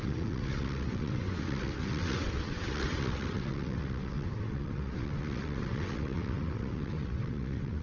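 Hurricane wind blowing hard and continuously: a steady low rumble under a rushing hiss that swells and fades in gusts every second or two, easing slightly in the last few seconds.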